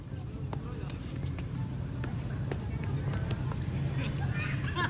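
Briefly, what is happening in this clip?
Sounds of an outdoor futsal game: players calling out and a few sharp ball kicks over a steady low rumble.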